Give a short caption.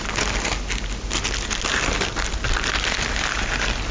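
Clear plastic sleeve and paper print crinkling and rustling as the sheet is handled and slid out of the sleeve, in a faint, irregular run of crackles.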